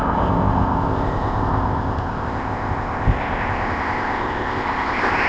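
Steady noise of riding a bicycle beside a multi-lane road with car traffic: wind on the bike-mounted camera's microphone mixed with road and traffic noise.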